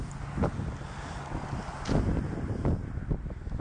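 Wind buffeting the camera microphone outdoors: an uneven low rumble that swells in gusts.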